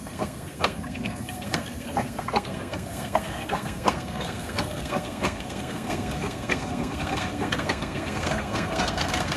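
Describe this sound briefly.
Kerr Stuart Wren 0-4-0 saddle tank steam locomotive and its passenger coaches approaching and passing, with a low rumble and quick clicking of wheels on the track that grow louder as the train nears.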